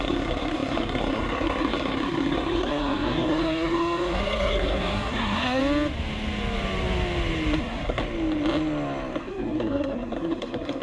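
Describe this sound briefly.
Ported two-stroke sport quad engine running steadily at speed.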